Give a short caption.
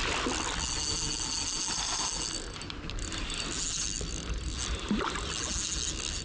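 A hooked fish splashing and thrashing in shallow water close to the landing net, with the whir and clicking of a light spinning reel being wound in.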